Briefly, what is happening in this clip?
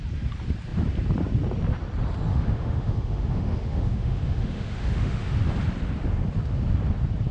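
Wind buffeting an action camera's microphone in a steady low rumble, with small waves washing on a sand beach beneath it.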